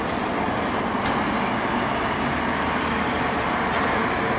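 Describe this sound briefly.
Pliers and small metal parts clicking against a welded steel tube car frame while a hand brake is fitted.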